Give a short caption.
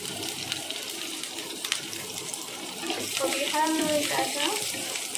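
Chopped green chillies, garlic and cumin sizzling in hot oil in a frying pan, a steady hiss with fine crackles.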